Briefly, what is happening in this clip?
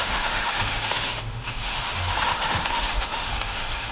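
Small electric walking robot (Theo Jansen–style linkage walker, driven by DC motors through an H-bridge) running.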